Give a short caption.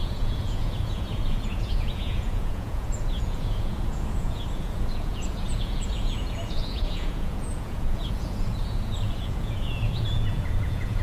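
Outdoor ambience of many small birds chirping in short scattered calls over a steady low background rumble.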